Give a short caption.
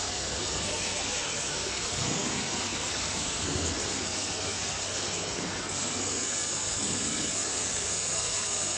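A 5-ton hydraulic decoiler running under test: a steady machine hum and hiss.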